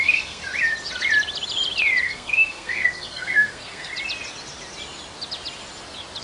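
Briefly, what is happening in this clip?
Rufous-bellied thrush (sabiá-laranjeira) singing a quick run of short slurred notes.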